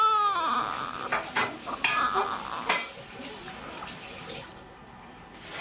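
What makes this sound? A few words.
baby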